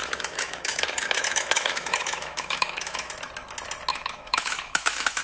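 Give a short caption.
Many marbles rolling and clattering down a wooden marble run, a fast, dense stream of clicks as they knock against each other and against the wooden channels and pegs.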